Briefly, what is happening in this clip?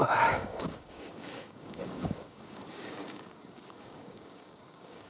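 Footsteps and rustling through dry pine needles and fallen leaves on the forest floor, with a few sharp handling clicks.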